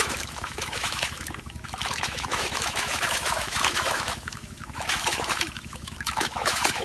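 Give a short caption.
Water splashing and sloshing as a hand swishes and dunks a small plastic toy truck to wash off the mud, in several surges with short pauses between.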